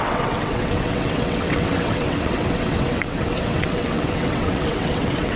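Steady machinery noise of a wire-mesh factory: an even rushing drone with a faint hum under it. A few faint clicks come through it, the sharpest about three seconds in.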